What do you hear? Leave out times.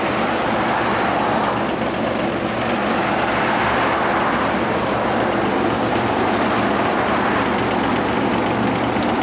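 Kawasaki Mule 3010's three-cylinder diesel engine idling steadily.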